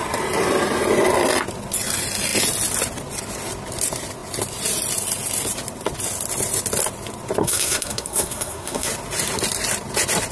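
Masking tape being peeled off the edges of watercolor paper, with irregular crackling rips and clicks, stopping shortly before the end.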